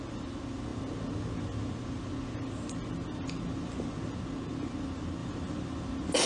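Steady low room hum, then near the end one loud, short, sudden sound as a cockatoo strikes at a fly on a wooden desk.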